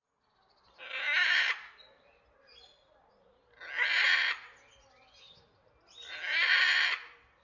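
Macaw giving three harsh squawks, each under a second long, about two and a half seconds apart.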